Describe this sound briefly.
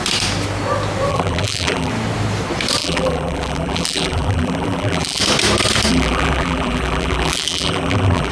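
Ratchet wrench on an extension and spark-plug socket unscrewing a spark plug.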